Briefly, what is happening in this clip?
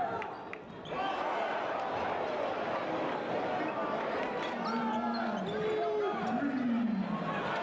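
Live basketball game sound in a crowded gym: the ball dribbling and bouncing on the hardwood court, sneakers squeaking, and crowd voices and shouting throughout.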